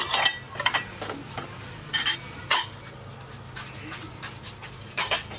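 Plate and metal spoon clinking against each other and the tableware, several separate short clinks over a few seconds.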